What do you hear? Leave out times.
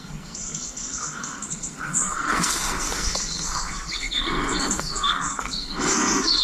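Small birds chirping and calling faintly: scattered short high chirps.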